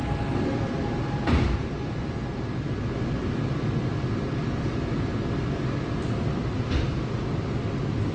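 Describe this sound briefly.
Seoul Line 4 subway train running, heard from inside the passenger car.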